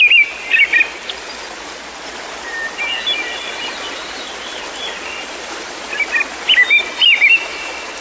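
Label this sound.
bird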